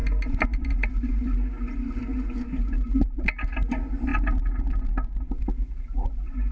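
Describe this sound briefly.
Wind rumbling on the microphone and water rushing past the hulls of a sailing catamaran under way, with scattered sharp knocks and ticks.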